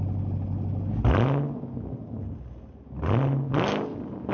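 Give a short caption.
Chevrolet Camaro LT1's 6.2-litre V8 through a straight-piped AWE Track exhaust idling just after a cold start.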